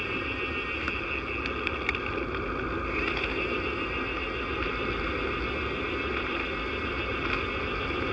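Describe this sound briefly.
Steady wind and tyre noise from a road bike rolling downhill at speed, heard through a camera mounted on the bike, with a few faint ticks.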